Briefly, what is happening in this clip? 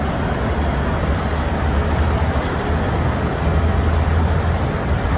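Steady low rumble of a car heard from inside its cabin, with city street traffic noise around it.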